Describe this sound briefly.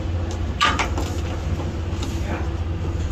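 Clicks and knocks of frame moulding being handled and set against the metal corner fence of a frame-joining underpinner.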